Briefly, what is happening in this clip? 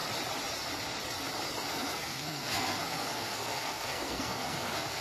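Steady hiss of water around a herd of wild Asian elephants wading in a pond.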